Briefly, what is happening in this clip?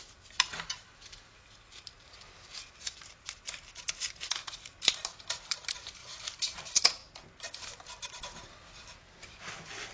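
Clicks, knocks and rattles of a circular saw and wooden jig parts being handled on a workbench, with painter's tape being pulled and wrapped; the saw is not running. The clatter is irregular.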